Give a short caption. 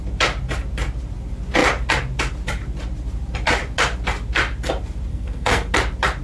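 Tarot deck being overhand-shuffled, hand to hand.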